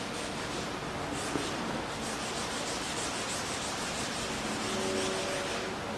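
A gloved hand rubbing back and forth over a painted canvas in quick scrubbing strokes, a dry scratching sound. Faint steady low tones join in about four and a half seconds in.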